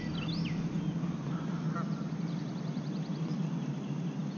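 Lawnmower engine running steadily, an even low drone. A few short high chirps sound near the start, and a quick, rapid high trill comes about halfway through.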